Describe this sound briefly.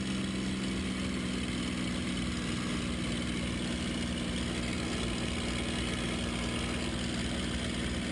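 P-51 Mustang's V12 piston engine and propeller droning steadily in cruise flight, heard from inside the cockpit.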